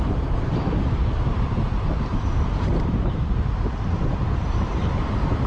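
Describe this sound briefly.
Wind rushing over a helmet-mounted action camera's microphone, with road and traffic noise, while riding an electric scooter through city streets: a steady low rumble that swells and eases, with no engine note.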